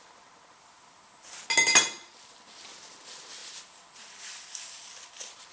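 A metal spoon set down with a short clink about a second in, then soft rustling of a paper tissue being unfolded and wiped across the mouth near the end.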